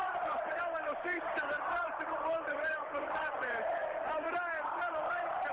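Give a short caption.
Spanish-language radio football commentator's long, unbroken goal cry, one loud voice held with a wavering pitch and no pause.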